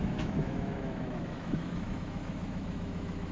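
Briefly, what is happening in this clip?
JCB 540-170 telehandler's 110 hp JCB diesel engine idling steadily.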